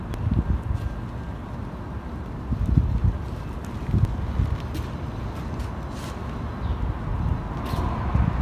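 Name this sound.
motorcycle engine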